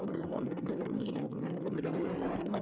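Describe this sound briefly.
Loud, steady wind buffeting the microphone.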